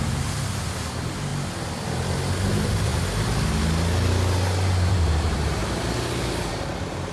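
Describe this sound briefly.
Toyota 15B four-cylinder diesel engine of a rock-crawler buggy revving up and down under load as it drives through deep mud and water.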